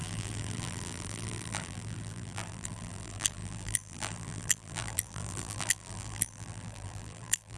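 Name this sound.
lighter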